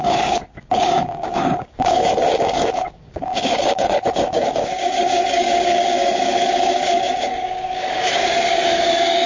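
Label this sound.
wood lathe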